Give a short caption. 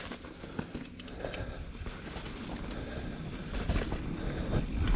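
Wind rushing over the microphone along with a mountain bike's tyres running through loose, sandy trail, with scattered knocks and rattles from the bike.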